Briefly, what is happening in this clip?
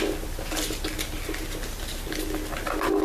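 Paper being folded and creased by hand on a tabletop: faint, scattered crinkles and light taps.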